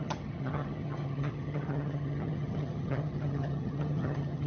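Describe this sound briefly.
Indesit IDC8T3B condenser tumble dryer running: a steady low hum from the motor and turning drum, with scattered light clicks through it.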